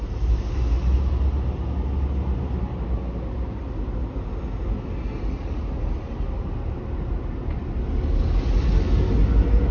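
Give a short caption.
Two NSW 49 class diesel locomotives running light, their engines a low rumble that grows steadily louder as they approach.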